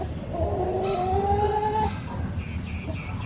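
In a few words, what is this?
animal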